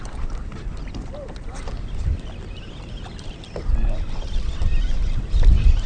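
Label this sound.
wind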